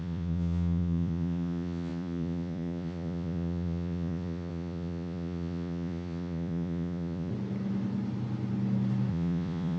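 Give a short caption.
Steady running rumble of a night train heard inside a sleeper carriage, with a low hum throughout.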